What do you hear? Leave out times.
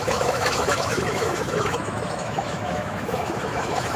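Water trickling and running along a concrete gutter channel, a steady crackling babble.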